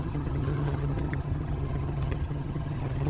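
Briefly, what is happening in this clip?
KTM 350 XC-W F dirt bike's single-cylinder four-stroke engine running steadily under throttle while riding singletrack, with an occasional knock from the bike over rough ground.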